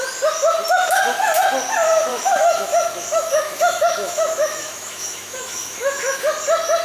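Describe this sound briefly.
Chimpanzee pant-hoots.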